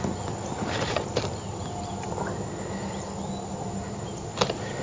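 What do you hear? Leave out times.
Steady high-pitched drone of insects.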